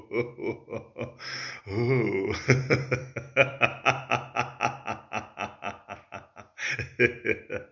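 A man laughing out loud in long, rhythmic 'ha-ha-ha' runs, about five pulses a second, breaking off briefly about one and a half seconds in: deliberate laughter-yoga laughter.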